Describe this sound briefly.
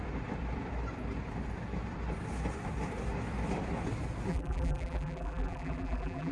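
A JR West 207 series electric train running, heard from inside the driver's cab: a steady rumble of wheels on rail with some clacking.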